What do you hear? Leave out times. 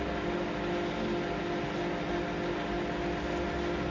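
Gorenje microwave oven running steadily with a hum, heating a cup of water, its high-voltage transformer and capacitor freshly replaced.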